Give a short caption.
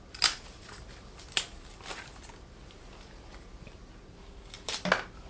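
Kitchen prep handling sounds.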